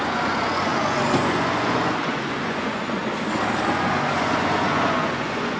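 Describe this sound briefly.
Diesel engines of a crawler tractor and a wheeled tractor running hard under heavy load, the two machines straining together in deep mud; black exhaust smoke marks the load. Their pitch rises and falls repeatedly as the engines are revved.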